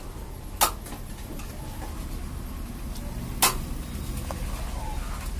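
A steel serving plate clinks sharply twice against a large metal biryani pot as it scoops out rice, about half a second in and again a little past the middle, over a steady low rumble of street traffic.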